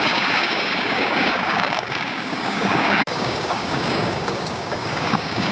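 Wind buffeting the microphone over choppy sea, with water washing against a small open boat's hull; the sound breaks for an instant just over halfway, then goes on a little quieter with a few faint clicks.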